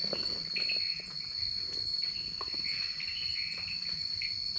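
Night-time jungle insect chorus: a steady high-pitched trill with a lower, wavering chirring beneath it, and a few faint ticks.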